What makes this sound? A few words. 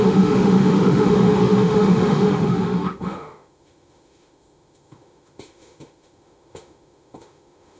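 power hammer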